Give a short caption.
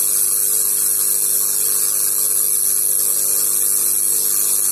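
Hot-air rework gun blowing: a steady hiss of air over a motor hum, louder in three long stretches, while it heats small capacitors off an old laptop motherboard to desolder them.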